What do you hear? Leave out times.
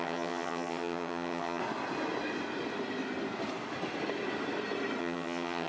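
Indian Pacific passenger train's stainless-steel carriages passing close by: a steady rolling rush of steel wheels on the rails.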